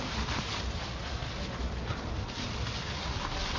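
Plastic bags crinkling and rustling in irregular bursts as seafood packs are bagged, over a steady low rumble like wind on the microphone.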